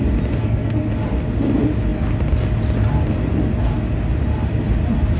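Diesel railcar running at speed, heard from inside the carriage: a steady low rumble of wheels on rail and engine, with a faint steady hum above it.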